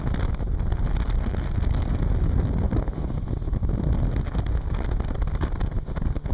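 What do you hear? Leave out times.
Strong wind buffeting the microphone on a motorboat under way, over the steady running of the boat's motor. It comes in rushes that rise and fall a little.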